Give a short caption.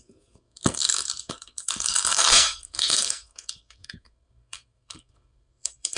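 Battery adhesive crackling and tearing as a OnePlus Nord 5's battery is pried out of its frame with its pull tab: scattered small clicks.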